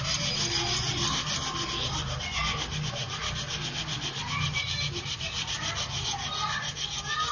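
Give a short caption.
Crayon rubbing back and forth on paper as an area of a drawing is coloured in: a faint, continuous scratchy friction, over a low steady hum.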